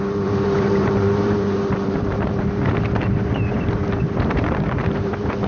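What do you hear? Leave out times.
Small four-stroke outboard motor running at a steady cruising speed, holding one even pitch throughout. Wind buffets the microphone, over the rush of water from the boat's wake.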